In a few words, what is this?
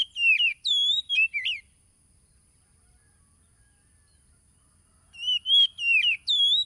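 magpie-robin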